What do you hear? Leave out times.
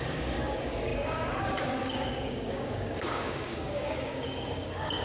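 Badminton rally.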